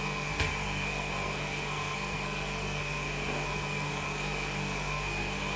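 Steady electrical hum with a constant hiss, and a faint single click under half a second in.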